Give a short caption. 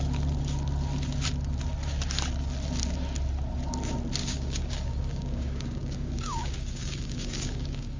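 Dry grass and pine needles rustling and crackling, with fur and trouser fabric brushing, as a calico cat rubs against a person's legs and is petted. Many quick irregular crackles over a low steady rumble.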